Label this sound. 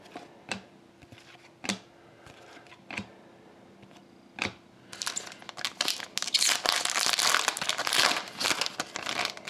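card pack wrapper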